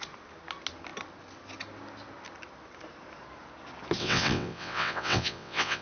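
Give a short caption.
A kitchen knife cutting a tomato on a wooden cutting board.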